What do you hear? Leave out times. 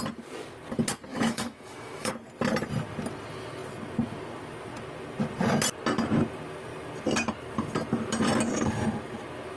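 Forged steel knife blades and bar stock set down and dropped onto a wooden workbench, knocking and clinking against the wood and against each other in irregular clusters.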